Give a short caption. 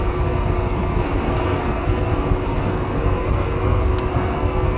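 2005 BMW R1200 GS boxer-twin engine running steadily while the bike is ridden on the road, with heavy wind rumble on the microphone.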